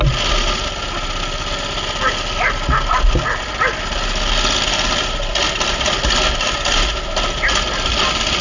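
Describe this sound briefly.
Mini bike's small engine running steadily, with scattered sharp knocks and rattles.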